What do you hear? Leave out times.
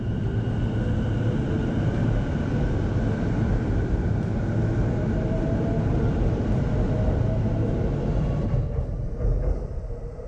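A JR Saikyo Line E233-series electric commuter train pulls out and accelerates away along the platform, its wheels rumbling over the rails. The motor whine rises slowly in pitch as the train gathers speed.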